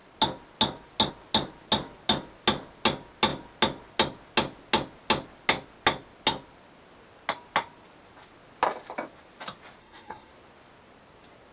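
A hammer striking a steel rod clamped in a bench vise to bend it into a pump handle. About seventeen ringing blows land at a steady pace of nearly three a second, then after a short pause come two more blows and a few lighter taps.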